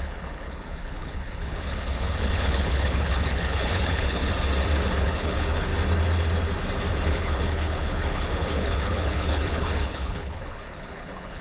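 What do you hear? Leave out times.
Scania R520 truck's V8 diesel engine running as the truck moves slowly, heard from a camera mounted on the outside of the truck.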